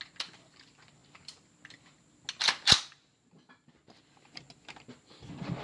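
Handling noises while an AR-15 is readied: scattered light clicks and rustles, with one louder sharp metallic clack about two and a half seconds in.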